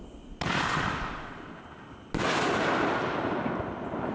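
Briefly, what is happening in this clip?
Aerial fireworks bursting overhead.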